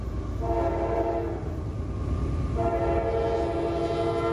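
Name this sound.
train horn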